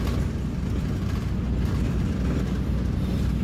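Steady low rumble of a city bus's engine and tyres, heard from inside the passenger cabin as it drives along.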